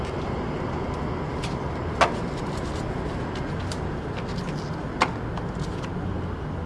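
Paper banknotes rustling and crinkling as gloved hands handle them and pick them out of a box, with two sharp snaps about three seconds apart, over a steady low background hum.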